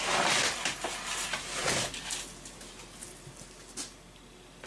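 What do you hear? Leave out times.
Rabbit feed pellets being scooped and poured with a metal scoop.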